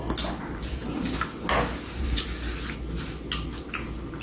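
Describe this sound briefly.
A person chewing a mouthful of bacon cheeseburger with closed-mouth eating sounds.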